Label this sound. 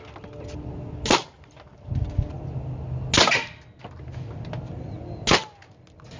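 air rifle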